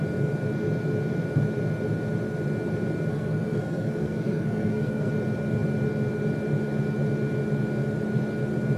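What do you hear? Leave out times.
Boeing 777-300 jet engines heard from inside the cabin: a loud, steady rush with a thin, steady whine over it.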